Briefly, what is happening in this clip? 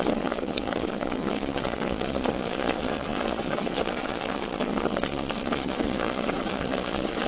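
Steady rushing noise of riding a bicycle, wind on the microphone mixed with tyres rolling over the ground.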